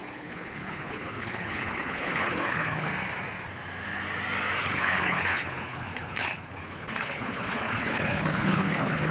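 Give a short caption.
Background road traffic: motor vehicles running past, the engine noise swelling and fading.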